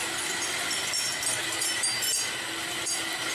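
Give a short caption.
Kiddie boat ride's drive machinery running steadily as the boats circle the water trough: a continuous mechanical hum with a steady high whine and faint, regular clicks.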